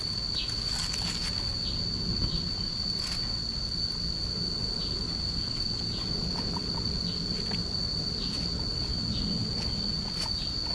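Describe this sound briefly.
A steady, high-pitched insect trill holding one pitch throughout, with scattered short clicks and faint chirps beneath it.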